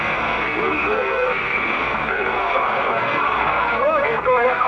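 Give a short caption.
CB base station radio receiving distant skip stations: faint, garbled voices overlap under steady static hiss.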